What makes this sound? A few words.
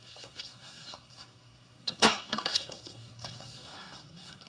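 paper punch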